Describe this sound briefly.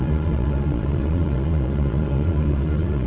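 Inside the cabin of a Boeing 777-300ER, its GE90 engines running at takeoff thrust through the takeoff roll, liftoff and initial climb.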